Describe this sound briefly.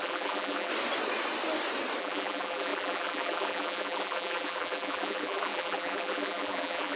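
Small waves breaking and washing up a sandy beach.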